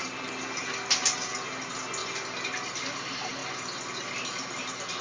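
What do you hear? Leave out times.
Aquarium water bubbling steadily, with a low steady hum from its running equipment and a few faint ticks.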